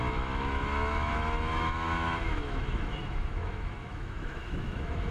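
CFMoto 250NK single-cylinder motorcycle engine accelerating, its pitch rising steadily for about three seconds and then falling away, with wind rumble on the microphone throughout.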